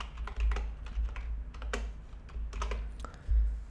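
Computer keyboard typing: a few scattered, irregular keystrokes as a short value is typed into a line of code.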